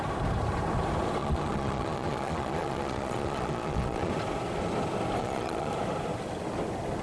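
Steady low rumble of distant motor engines, with a couple of faint knocks.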